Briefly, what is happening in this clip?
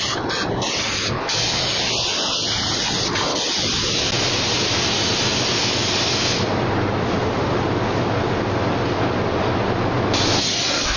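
Air-powered undercoating spray gun hissing steadily as it sprays Fluid Film oil onto a truck's underbody.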